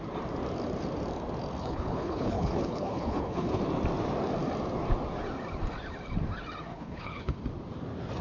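Steady rushing noise of surf and wind on the microphone at the water's edge, with a few light knocks in the last few seconds.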